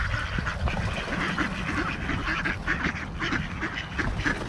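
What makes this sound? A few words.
duck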